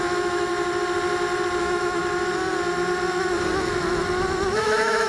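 Racing quadcopter's brushless motors and propellers whining steadily, heard close up from its onboard camera. The pitch wavers and climbs briefly about four and a half seconds in as the throttle comes up, then settles back.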